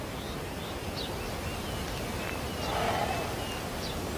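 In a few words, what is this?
bird ambience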